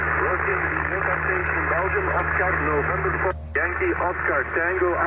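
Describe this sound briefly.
Voice of a distant station received on 20-metre single-sideband and heard through the transceiver's speaker.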